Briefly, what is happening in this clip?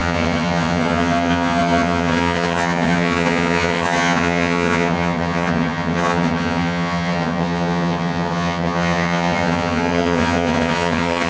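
Turbocharged BMW S14B20 two-litre four-cylinder engine of a race car heard from inside the cockpit, driven hard, repeatedly rising and falling in pitch as it goes up and down through the gears, with short sharp cracks at several points.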